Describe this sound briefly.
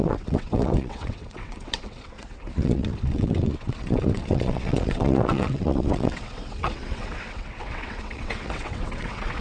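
Mountain bike ridden fast along a dirt forest singletrack: tyres rolling over the trail and the bike rattling over bumps, with scattered sharp clicks and knocks.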